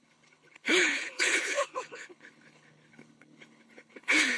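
A woman laughing in breathy bursts, with a strong burst about a second in, a few more over the next second, and another near the end.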